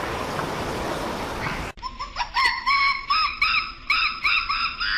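An even rushing noise for about two seconds, cut off suddenly, then a run of short, high, honking animal calls, about three a second.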